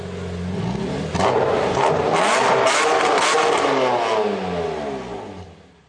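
A car engine revving hard. It grows louder about one and a half seconds in, with its pitch sweeping up and down, then fades out near the end.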